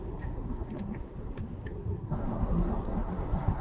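Road and tyre noise inside the cabin of a moving Tesla Model 3 Performance, an electric car with no engine note, with a few faint ticks. The noise grows louder a little past halfway.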